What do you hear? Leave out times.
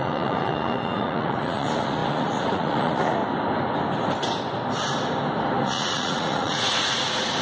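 A metro train standing at an underground station platform, with a steady even rumble and noise, broken by several short bursts of air hiss.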